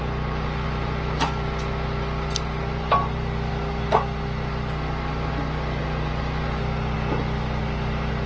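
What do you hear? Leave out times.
Gas engine of a Wolfe Ridge 28 Pro hydraulic log splitter running steadily, with a few sharp knocks and cracks as rounds are set on the beam and split.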